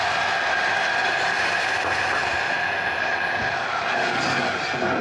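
Tomato puree sizzling steadily in hot oil in an aluminium pot, stirred with a steel ladle.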